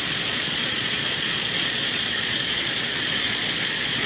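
Laser welding head welding a coiled wire spring onto steel sheet: a steady high hiss while the beam fires.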